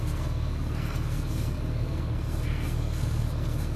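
Semi truck's diesel engine idling steadily, a constant low rumble heard from inside the cab.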